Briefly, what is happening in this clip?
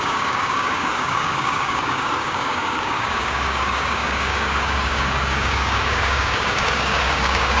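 OO gauge model D49 4-4-0 locomotive and four Pullman coaches running along the track.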